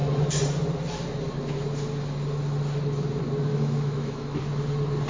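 Interior running noise of an ED4M electric train in motion: a steady low hum over a noise bed, with two sharp clicks, one about half a second in and one near the end.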